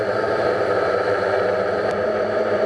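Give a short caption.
A small quadcopter drone's electric motors and propellers whirring steadily, heard from the camera on board. The pitch drifts slightly up and down as the throttle changes.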